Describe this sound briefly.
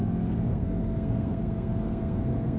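2014 VW Golf VII R's turbocharged four-cylinder engine, heard from inside the cabin over road and wind noise.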